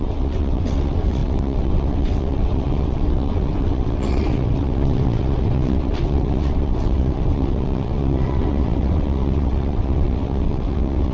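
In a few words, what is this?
rumble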